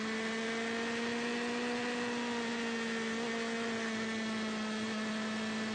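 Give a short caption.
A 2008 Yamaha FZ6's 600 cc inline-four pulling hard under throttle, with wind noise rushing past.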